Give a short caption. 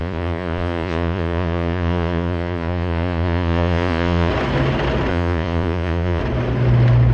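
Steady rain falling, an even hiss.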